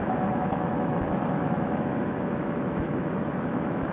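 Fresh Breeze Monster paramotor trike's two-stroke engine and propeller running steadily at cruise power in level flight, mixed with wind rush.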